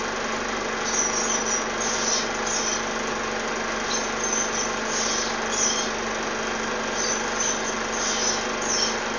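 Ospreys at the nest giving short, high-pitched chirping calls in small clusters, about one cluster every second or two, over the steady hum and hiss of an old film soundtrack.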